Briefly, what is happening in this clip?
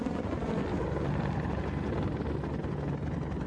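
Helicopter in flight.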